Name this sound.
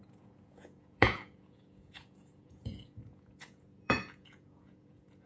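fork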